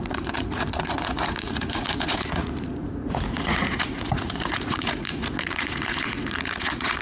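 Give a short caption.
Foil wrapper of a football trading-card pack crinkling and tearing as it is opened by hand.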